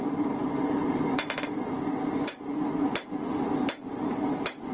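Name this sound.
hammer on anvil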